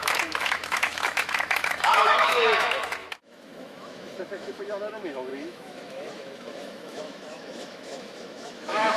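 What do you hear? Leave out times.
Applause mixed with speech.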